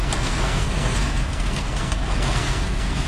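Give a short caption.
Steady rain on a moving vehicle, heard from inside the cabin over a constant low road and engine rumble.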